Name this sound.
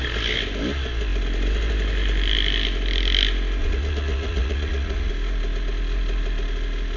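dirt bike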